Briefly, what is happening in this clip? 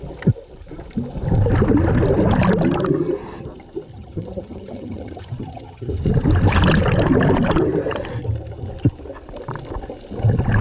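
Scuba diver breathing through a regulator underwater.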